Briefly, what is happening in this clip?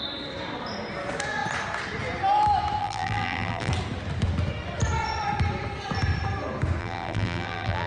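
A basketball bouncing on a hardwood gym floor during play, mixed with indistinct voices of players and spectators, all echoing in a large hall.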